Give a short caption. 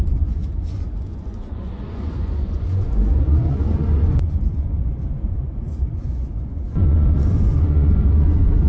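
Car on the move: a steady low rumble of road and engine noise. It is cut into several sections, with sudden jumps in level.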